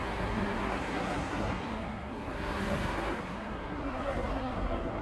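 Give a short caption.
Heavy truck traffic on a town street: a tanker semi-trailer truck passes close by.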